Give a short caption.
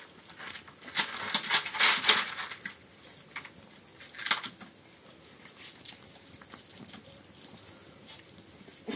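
A month-old Shiba Inu puppy scuffling on a rug while nosing and mouthing a whole fish.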